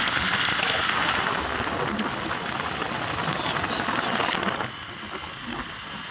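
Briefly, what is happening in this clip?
Wind rushing over the microphone on a moving motorcycle, with the bike's engine running underneath.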